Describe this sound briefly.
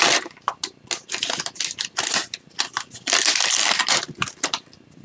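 Foil wrappers of 2021-22 Upper Deck Series 1 hockey retail packs being torn open and crinkled by hand, with trading cards slid and shuffled between the fingers.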